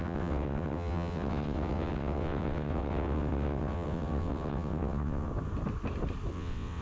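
Wind buffeting the microphone of a camera riding on a moving electric scooter: a loud, steady, low rumble.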